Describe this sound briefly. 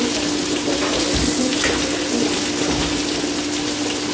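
Chicken breasts sizzling as they fry in a skillet, with scattered sharp clicks of metal tongs against the pan as the pieces are turned.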